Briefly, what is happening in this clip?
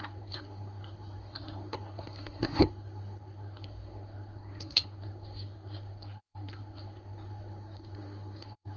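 A person chewing a mouthful of instant noodles and vegetables, with small crunches and mouth clicks, over a steady low hum.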